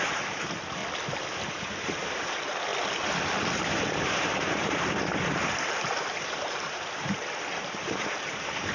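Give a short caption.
Wind buffeting the microphone over small waves washing around shoreline rocks.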